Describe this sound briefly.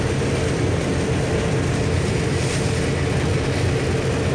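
Indian Railways diesel locomotive running at speed, heard inside its driver's cab: a loud, steady drone of engine and running gear.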